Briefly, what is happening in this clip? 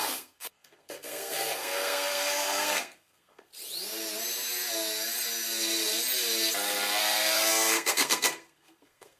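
Cordless drill-driver driving screws into wood: short runs.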